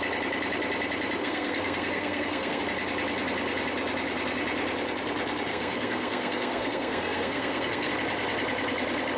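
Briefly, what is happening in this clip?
Beko front-loading washing machine spinning with its transit bolts still fitted: the drum cannot move on its suspension, so the whole cabinet shakes with a loud, fast, steady rattle and walks across the floor. Its drum bearings are worn out.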